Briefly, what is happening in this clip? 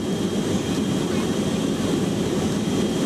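Cabin noise at the rear of a Boeing 707-300 climbing out after takeoff: the steady, deep noise of its Pratt & Whitney JT3D turbofans and the airflow, with a thin high whine held throughout.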